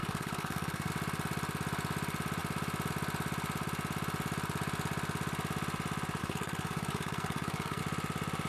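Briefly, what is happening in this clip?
Honda GP160 single-cylinder four-stroke engine on a portable water pump, running steadily at a constant speed.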